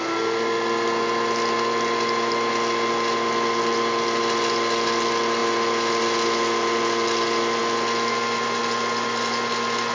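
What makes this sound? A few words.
toy vacuum cleaner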